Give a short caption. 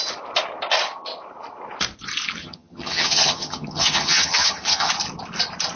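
Dry leaves, pine needles and twigs rustling and crunching as they are pushed by hand into a folding stainless-steel wood stove as tinder, in a quick run of short crackles.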